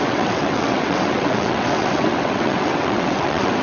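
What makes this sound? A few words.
river rapids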